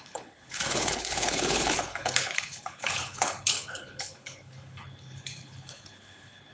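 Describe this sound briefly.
Fischer's lovebirds moving about a wire cage: quiet, scattered clicks and taps of claws and beaks on the bars and perches.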